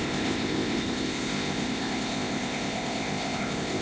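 CNC milling machine taking a slow finishing pass under flood coolant, about 5000 RPM at a 500 mm/min feed. A steady spindle and cutting hum with a hiss of coolant spray.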